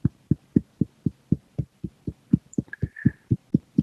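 Fingertips tapping lightly on the bone just below the eyes in a qigong self-tapping exercise: faint, soft thumps at an even pace of about four a second.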